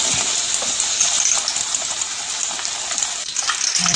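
Hot oil sizzling and crackling in a wok as battered pieces deep-fry. It dips briefly about three and a half seconds in, then crackles louder as an egg fries.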